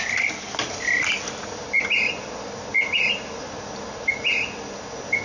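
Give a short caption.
A bird singing.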